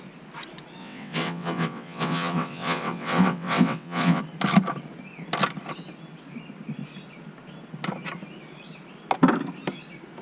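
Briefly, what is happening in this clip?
Hand ratchet clicking in quick runs as it tightens nuts, with short pauses between the runs.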